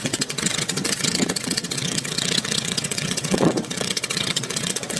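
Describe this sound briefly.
Albatros D.Va biplane's aero engine running at idle on the ground just after start-up, a steady loud drone with the propeller turning, swelling a little at moments.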